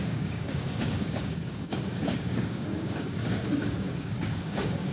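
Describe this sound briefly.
Container wagons of a long freight train rolling slowly past over the rails.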